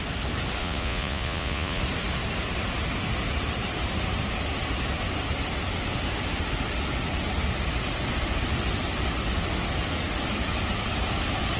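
Large waterfall rushing steadily, an even, unbroken noise heavy in the low end.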